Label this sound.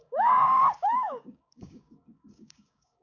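human voice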